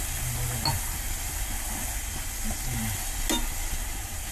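Grated beetroot cooking in milk and ghee in a pan, sizzling and hissing steadily as it is stirred with a slotted spatula. The spatula knocks against the pan twice, about half a second in and again later, the second knock louder.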